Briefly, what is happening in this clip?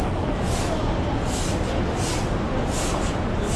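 Busy street ambience: a steady low rumble of traffic.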